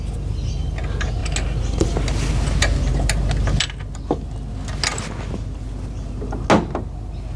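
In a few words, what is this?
ratchet wrench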